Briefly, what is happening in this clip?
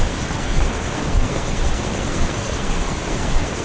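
Insects buzzing steadily in a high, pulsing drone, with irregular soft low thuds from a horse walking on a dirt trail and its tack jostling.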